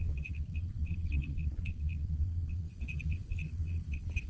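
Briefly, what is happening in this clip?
Insects chirping in a fast, regular pulse that runs on without a break, with a steady high whine above it and a low rumble underneath.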